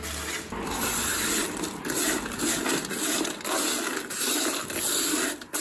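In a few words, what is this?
wooden spoon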